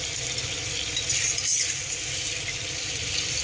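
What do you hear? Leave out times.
Paneer and masala sizzling in a kadhai as a metal spatula stirs and scrapes through it.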